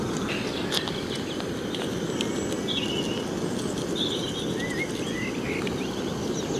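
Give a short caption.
Small birds chirping in short twittering calls over a steady low hiss.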